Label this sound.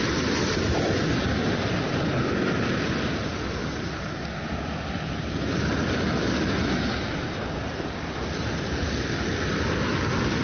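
surf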